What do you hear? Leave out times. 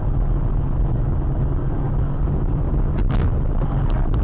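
Loud, steady low rumble of a car driving at highway speed, picked up inside the cabin by a dashcam.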